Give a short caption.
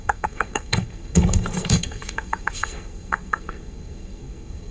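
Close-miked ASMR mouth sounds: a quick run of small wet mouth clicks.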